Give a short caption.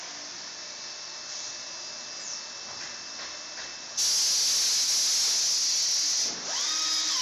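Rotary tool on an industrial robot arm working over a shoe upper, its motor giving a high whine that wavers in pitch as the arm moves.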